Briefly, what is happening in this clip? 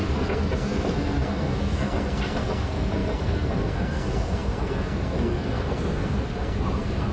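Steady low rumble of an underground MRT station, with faint voices now and then.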